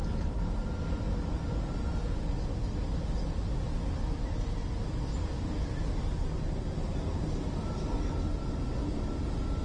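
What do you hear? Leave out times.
MRT-3 train car running along elevated track, heard from inside the carriage as a steady, loud rumble.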